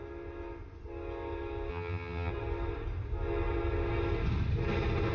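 Amtrak GE P42 diesel locomotive sounding its multi-chime horn as it approaches: two long blasts, a short one and a long one, the standard grade-crossing warning. The horn and the low rumble of the locomotive grow steadily louder as the train nears.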